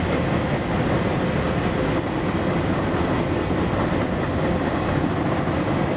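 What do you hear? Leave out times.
Freight train cars rolling past: a steady rumble and rattle of steel wheels on rail, with a faint steady ringing tone underneath.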